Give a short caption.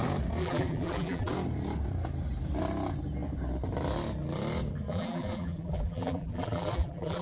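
Big-tire ATV engines revving hard under full throttle, rising and falling in pitch.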